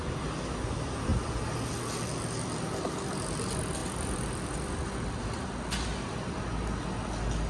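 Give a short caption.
Steady low rumble of city traffic and background noise.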